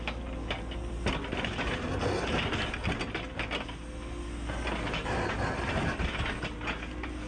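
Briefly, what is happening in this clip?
Cat 314E excavator ripping extremely hard volcanic rock with a single-shank ripper: the steel shank scrapes, grinds and cracks through the rock in many sharp knocks, over the steady drone of the diesel engine and hydraulics working under load.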